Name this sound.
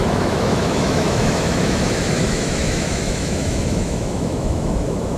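sea waves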